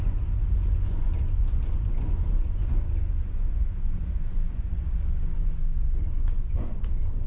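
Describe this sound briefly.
Low rumble of a double-decker bus driving, heard from inside on the upper deck, with scattered knocks and rattles from the bodywork.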